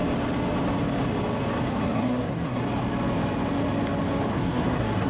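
Pikes Peak cog railway train running steadily, its engine and running gear making a loud, even drone with a steady hum, heard from inside the passenger car.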